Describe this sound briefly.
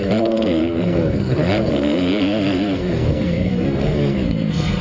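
Motocross bike engine heard from a camera mounted on the bike, revving up and falling back over and over as the rider opens and closes the throttle and shifts through the gears around the dirt track.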